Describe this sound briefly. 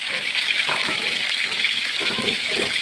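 Hard-boiled eggs frying in hot oil in a kadai: a steady sizzling hiss.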